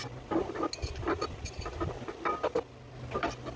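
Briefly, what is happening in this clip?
Tubes and parts of a double pole clothes rack clinking and knocking as they are handled and laid on a wooden floor: an irregular string of sharp clicks and taps.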